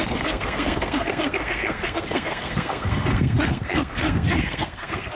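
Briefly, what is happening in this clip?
A flock of mallards quacking, many calls overlapping in a continuous chatter.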